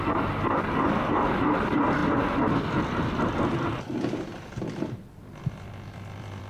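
O gauge model train, a small tank locomotive shunting wagons, running along the track with a rhythmic clatter of about three beats a second. It fades and stops about five seconds in, leaving a low steady hum.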